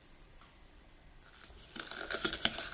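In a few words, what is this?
pouring and stirring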